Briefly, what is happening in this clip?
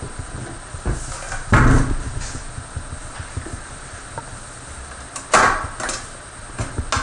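Netgear ReadyNAS NV+ metal enclosure being handled on a wooden tabletop: scattered sharp knocks and clunks as the stuck side panel is pushed at.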